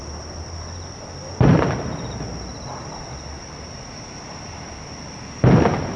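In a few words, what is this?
fireworks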